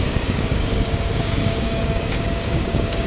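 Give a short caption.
A JCB loader's diesel engine runs steadily while white granules slide off its tipped bucket into a truck bed.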